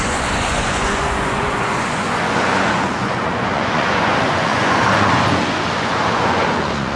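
Road traffic noise: a steady wash of cars and tyres on the road, loudest at the start and then evening out.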